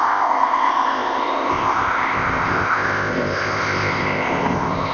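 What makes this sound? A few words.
jet engine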